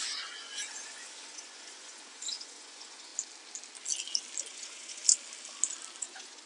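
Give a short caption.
Batter-coated potato lowered into a small pan of hot oil.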